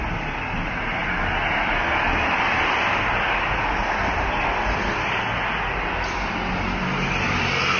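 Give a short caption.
Road traffic on a wet street: tyres hissing on wet tarmac over a low engine rumble, swelling and fading as vehicles go by.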